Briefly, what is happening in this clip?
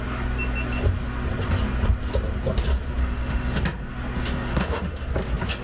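A steady, loud machine hum from a running motor, with scattered knocks and clicks of handling and tools.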